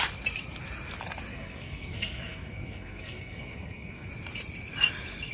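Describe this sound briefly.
Steady chorus of insects, several high, unbroken buzzing tones at once. A few sharp clicks and light knocks sound over it.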